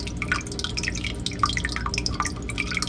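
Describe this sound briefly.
Water in a turtle aquarium trickling and dripping steadily, a dense irregular patter of small splashes, over a low steady hum.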